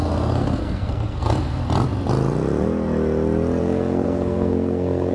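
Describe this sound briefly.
Motorcycle engine running.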